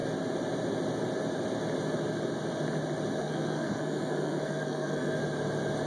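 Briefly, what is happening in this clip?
Cessna 206's single piston engine and propeller running, heard from inside the cockpit during the approach, flare and landing roll, at reduced landing power. The engine note steps to a different pitch a couple of times as the power setting changes.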